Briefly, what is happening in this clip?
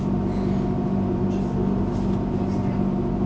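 Steady electrical hum inside a tram, holding a fixed pitch.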